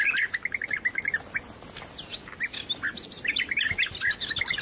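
Several small birds chirping in a busy chorus of short, quick calls, thinning out in the middle and busier again near the end.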